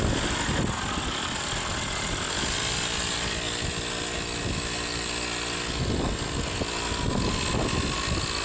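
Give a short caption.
Motorcycle engine running while it is ridden along a bumpy dirt track, with road and wind noise that jolts and surges.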